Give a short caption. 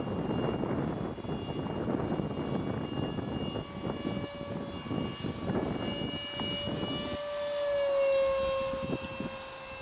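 Radio-controlled model jet in flight.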